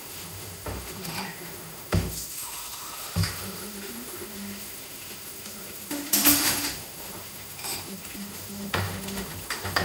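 Kitchen tap running steadily into a plastic washing-up basin in a stainless steel sink while drinking glasses are washed by hand. Sharp clinks and knocks of glass come at intervals, the loudest clatter about two-thirds of the way through.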